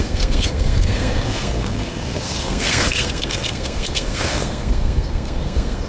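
Scraping, shuffling and crunching footsteps as a spot on the ground is cleared by hand and foot. There are scattered short knocks, a longer scrape about two and a half seconds in, and a steady low rumble underneath.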